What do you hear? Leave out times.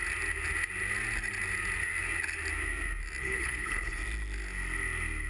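A 340 cc two-stroke race snowmobile engine runs steadily at low speed.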